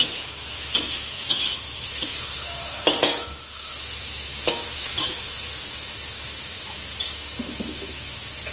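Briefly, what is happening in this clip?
Salted fish and onions sizzling steadily in oil in a metal wok as they are stir-fried.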